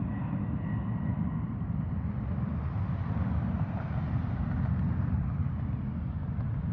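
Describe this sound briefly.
Jet airliner engine noise, a loud, steady deep rumble with a hiss on top.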